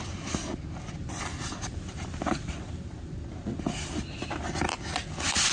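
Sheets of printed sublimation transfer paper being handled and slid into position on a table. Soft paper rustles and a few light taps, with a louder brief rustle near the end.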